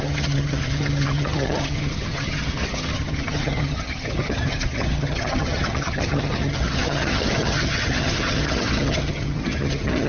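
Mountain bike rolling downhill over a leafy dirt trail: tyres crunching over leaves and roots, and the chain and bike parts rattling and clinking over the bumps, under a steady low hum.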